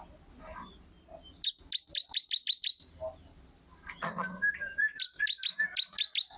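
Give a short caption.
Caged ciblek (a prinia) singing.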